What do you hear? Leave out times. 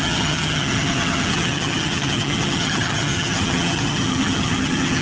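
Toyota Land Cruiser 200 series twin-turbo V8 diesel working under load, its revs rising and falling several times as it crawls up a rock step.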